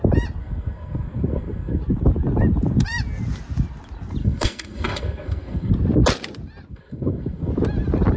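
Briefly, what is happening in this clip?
A large flock of snow geese calling overhead, a steady chorus of short yelping honks under a low buffeting rumble.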